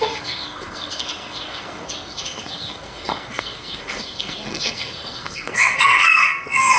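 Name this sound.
rooster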